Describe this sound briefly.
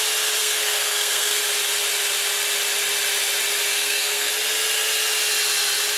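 Handheld power sander with a red sanding disc running against the wooden top of a guitar body: a steady motor whine over the hiss of abrasive on wood.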